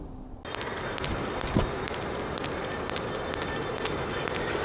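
Artemis M22 .177 PCP air rifle being shot over a chronograph in quick succession: sharp cracks about two a second over a steady hiss that starts suddenly after about a second of quiet. The pace is too quick for real shooting, so the shot string is fast-forwarded.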